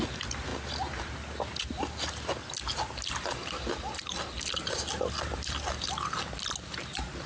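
Close-miked chewing of raw beef offal: a run of wet, irregular smacks and clicks from the mouth.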